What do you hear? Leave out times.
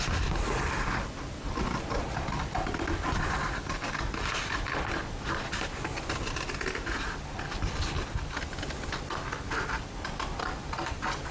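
Scissors cutting a circle out of a sheet of stiff paper: a long run of small, irregular snips with the paper rustling as it is turned. The disc is a mask for a brake drum before painting.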